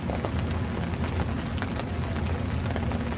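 Steady rain falling, with many separate drop hits sounding close by. A steady low rumble runs underneath.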